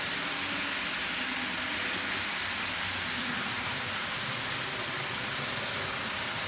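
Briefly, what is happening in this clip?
TT scale model freight trains running on the track: the electric motors and gearing of HP Products 0-6-0 steam locomotives and the wheels of the freight cars rolling on the rails make a steady, even rolling noise.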